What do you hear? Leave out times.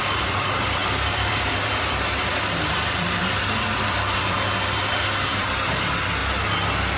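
Steady, unchanging rushing noise with a low hum underneath.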